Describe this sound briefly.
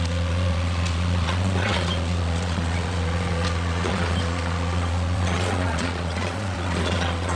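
Komatsu PC40 mini excavator's diesel engine running steadily under work.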